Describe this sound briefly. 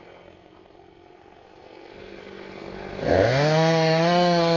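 Husqvarna 346 XPG two-stroke chainsaw cutting into a Sitka spruce trunk at full throttle.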